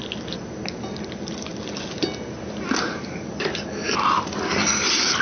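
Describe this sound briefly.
Close-miked eating sounds.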